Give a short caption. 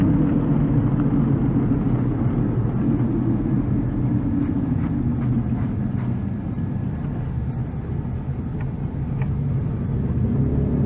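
Car engine and road noise heard from inside the cabin while driving.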